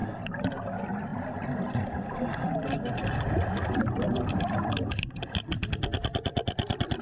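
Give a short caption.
Underwater jackhammer hammering rapidly and evenly against concrete, heard through the water.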